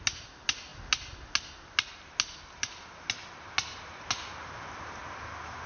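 A regular ticking, a little over two sharp ticks a second, slowing slightly and fading out about four seconds in, leaving only a faint hiss.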